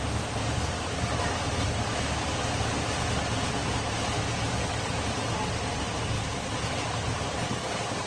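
Motorboat's engine running steadily underway, a low rumble under an even hiss of wind and water.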